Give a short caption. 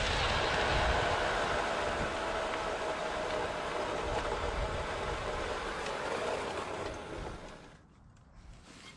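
Electric go-kart driven by two Castle 2028 800KV brushless motors, running under power.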